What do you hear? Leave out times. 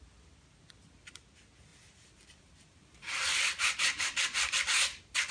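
Sandpaper rubbed back and forth over a model glider wing near the tip, in quick even strokes.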